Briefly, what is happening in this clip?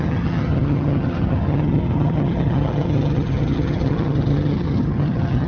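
Quad engine running at highway speed, its note rising and falling with the throttle, mixed with the engines of other dirt bikes and quads riding alongside and steady wind rush.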